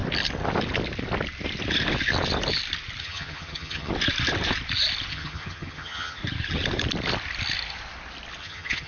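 Water sloshing and splashing with wind on the microphone, mixed with the scraping and clicking of a spinning reel being cranked against a hooked fish. The sound is irregular, with many short crackles.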